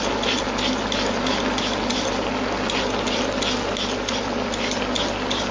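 Vegetables frying in a hot pan while being stirred: a steady stream of small scattered crackles and pops, with light clinks and scrapes of the utensil against the pan, over a steady low hum.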